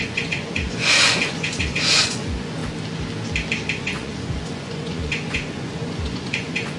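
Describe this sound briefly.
Soft clicks of TV remote-control buttons being pressed repeatedly, some in quick runs, over a low steady hum.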